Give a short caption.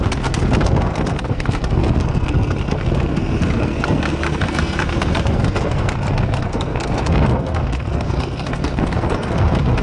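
Horse's hooves clip-clopping at a trot on a paved road as it pulls a two-wheeled cart, a fast, continuous run of hoof strikes.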